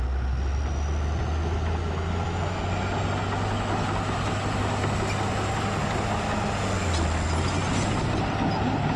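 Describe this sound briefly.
Heavy diesel earthmoving machinery running with a steady engine note.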